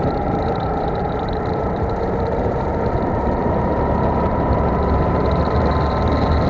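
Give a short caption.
Go-kart engine running at speed, heard from on board, its pitch slowly rising and falling through the lap, over a steady dense rush of noise.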